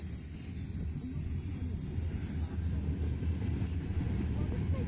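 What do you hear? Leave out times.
Steady low rumble inside a moving car's cabin as it runs alongside a freight train of covered hopper cars, the road and train noise blending together.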